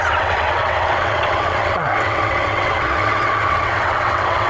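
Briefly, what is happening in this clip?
Yamaha MT-09 Tracer's three-cylinder engine idling steadily.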